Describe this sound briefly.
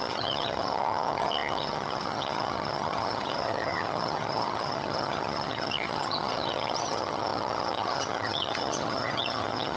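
Insects chirping in a steady, evenly pulsed trill, with scattered short bird chirps over a steady outdoor hiss.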